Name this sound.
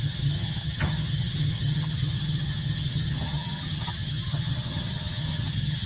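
insects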